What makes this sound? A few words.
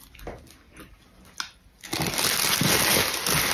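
paper wrapper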